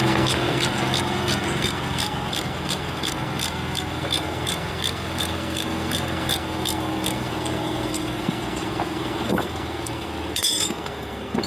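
Large military truck's diesel engine running as it pulls slowly away, with a rapid, even ticking that fades out about two thirds of the way through. Near the end come several loud metal clanks.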